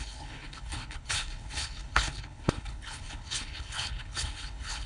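Teeth biting and crunching into a thin sheet of frozen basil-seed ice: a run of irregular crisp cracks and crackles, with one sharp snap about two seconds in.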